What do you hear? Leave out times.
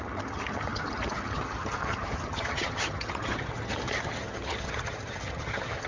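Footsteps on a gravel path: a person walking, with an irregular run of small crunches and clicks of stones underfoot.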